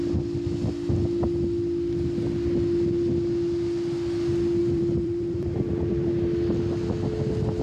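Singing bowls sounding a steady held tone, with a second, higher bowl tone joining about five and a half seconds in. Wind buffets the microphone underneath.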